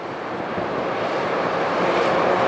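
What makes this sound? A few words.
rail grinder train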